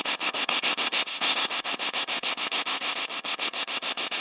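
Spirit box sweeping rapidly through radio stations: a steady hiss of static chopped into short pulses about eight times a second.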